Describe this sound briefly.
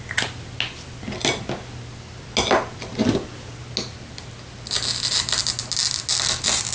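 Art glass being cut and handled on a work table.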